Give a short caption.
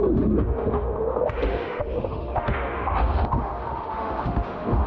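Whitewater rapids rushing and splashing around a kayak, with waves washing over the bow deck.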